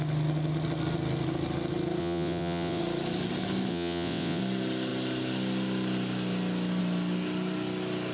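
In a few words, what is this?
diesel truck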